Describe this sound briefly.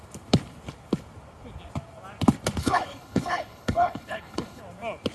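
Padded foam weapons striking shields and bodies in a melee: a few irregular dull thuds.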